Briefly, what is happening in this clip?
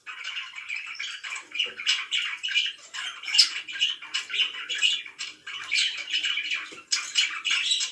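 Pet budgerigars chirping and chattering, a dense stream of rapid warbling chirps.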